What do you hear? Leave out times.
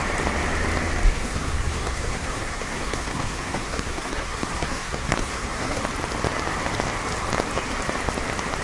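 Steady light rain falling on an umbrella held overhead, a dense run of small drop ticks over a constant hiss of rain on wet pavement.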